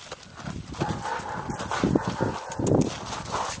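Footsteps crunching on packed snow, a run of irregular steps and scuffs that come thicker about two to three seconds in.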